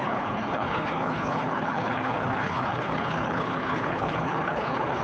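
Steady street traffic noise with a vehicle engine idling nearby, and a couple of short knocks about a second in.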